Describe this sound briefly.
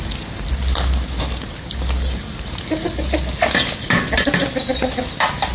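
Chickens clucking.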